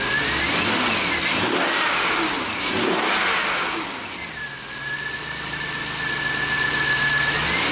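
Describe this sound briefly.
A 2003 Jaguar XJ8's 4.0-litre V8 idling and revved several times, the pitch sweeping up and falling back to idle, with a thin high whine over the idle. It runs smoothly and healthily.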